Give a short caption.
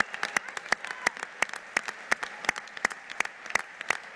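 Conference hall audience applauding, with sharp individual claps standing out.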